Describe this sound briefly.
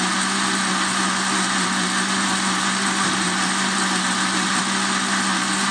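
Countertop electric blender running steadily as it blends garlic sauce, a constant motor hum with a whirring hiss.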